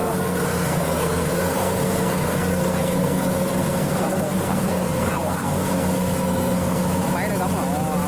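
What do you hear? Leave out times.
Kubota DC70 Pro combine harvester with a 75-horsepower engine, running steadily under load as it harvests rice on tracks through soft mud. It makes a loud, continuous drone.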